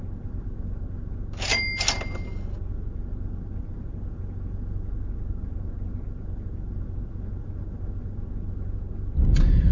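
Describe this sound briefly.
Steady low road and engine rumble heard inside the cabin of a moving car.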